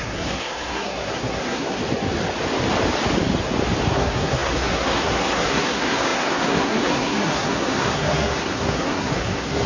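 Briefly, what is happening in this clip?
Whitewater rushing and churning around a round river-rapids raft.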